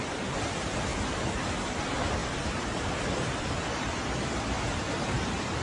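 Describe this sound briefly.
Heavy rain pouring down over rushing floodwater.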